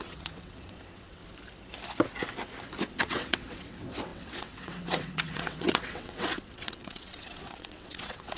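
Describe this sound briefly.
Slime being squeezed and kneaded by hand in a plastic tub: an irregular run of wet crackling and squelching, broken by sharp popping clicks.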